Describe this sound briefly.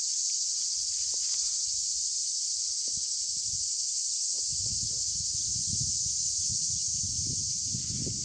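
Steady, high-pitched chorus of cicadas shrilling without a break.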